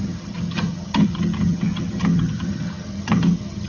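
A few faint, scattered computer keyboard keystrokes over a low steady hum, otherwise near silence.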